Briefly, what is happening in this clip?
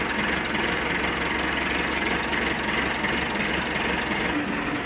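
Massey Ferguson 390T tractor engine idling, heard from inside the cab, with a rumbling noise.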